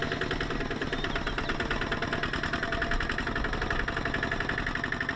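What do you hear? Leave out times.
Single-cylinder diesel engine of a Kubota two-wheel walking tractor running as it pulls a trailer, a fast, steady chugging.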